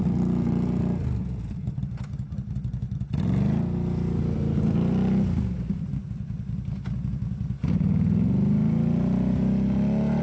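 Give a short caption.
Can-Am Renegade ATV on Tatou 4S rubber track kits, its engine revving up and down as it churns through mud and water.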